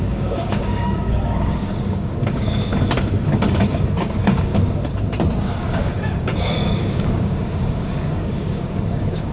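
Steady low rumble of a small vehicle rolling over paved mall tiles, with two sharp clicks about four and a half and five and a half seconds in.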